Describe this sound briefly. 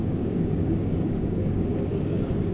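Steady, deep roar of commercial kitchen background noise with no distinct events, and a faint steady high whine over it.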